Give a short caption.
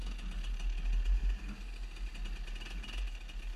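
GasGas 300 enduro motorcycle ridden off-road, its engine revving up and down with the throttle.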